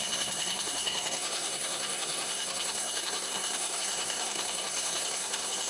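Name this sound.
impact wrench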